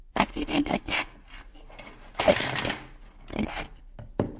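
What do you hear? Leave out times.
3D-printed plastic fractal vise jaws being handled and slid on a wooden table, with rubbing and knocking in several bursts.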